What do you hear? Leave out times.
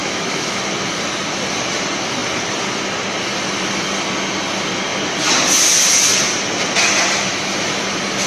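Steady machinery noise from a particle board production line.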